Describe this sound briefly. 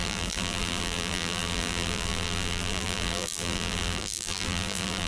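Small, sparse clicks and taps of a precision screwdriver and the plastic housing of a Samsung 3510 phone being handled while its screws are tightened.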